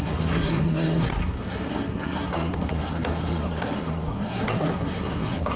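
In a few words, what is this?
fire truck engine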